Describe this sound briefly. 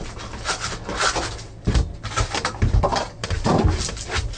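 Trading cards and a cardboard box being handled on a tabletop: irregular taps and knocks as cards are set down and a sealed box is slit open with a box cutter.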